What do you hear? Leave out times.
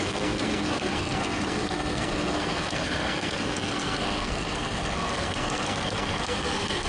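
A 009 model locomotive on a Kato 2-8-0 chassis running along the track, its small electric motor giving a steady hum and hiss, with light scattered clicks from the wheels.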